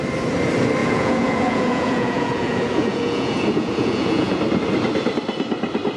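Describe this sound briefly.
Electric freight locomotive approaching and passing at speed, a tone from it falling in pitch as it goes by. A long train of container wagons follows, rumbling and clacking steadily over the rail joints.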